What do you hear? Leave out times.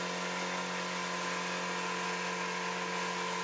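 Outboard motor running steadily at speed while towing a water-skier, its pitch unchanging throughout, over the hiss of the boat's wake.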